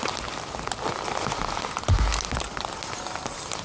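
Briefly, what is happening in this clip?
Rain and meltwater dripping: scattered sharp taps of drops over a steady hiss, with a few duller thumps now and then.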